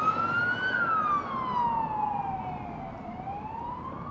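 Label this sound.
siren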